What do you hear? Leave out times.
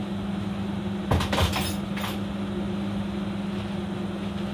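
Thick ogbono soup boiling in a pot, with large bubbles popping in short, irregular plops several times.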